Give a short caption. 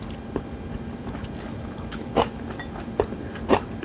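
A man slurping noodles from a bowl of gomtang (beef bone soup).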